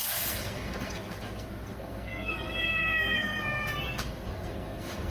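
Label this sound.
cat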